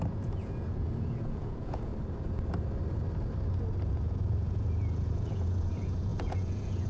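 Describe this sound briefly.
Steady low rumble of a vehicle running, with scattered light clicks and knocks.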